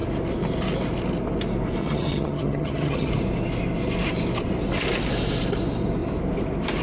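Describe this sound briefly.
Steady hum inside a parked car's cabin, with a few brief rustles of a paper sandwich wrapper and chewing sounds of a fried chicken sandwich being eaten.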